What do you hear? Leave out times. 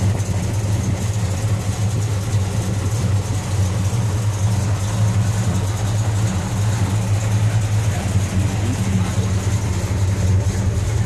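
Dodge 340 four-barrel V8 idling steadily, heard close to the open engine bay.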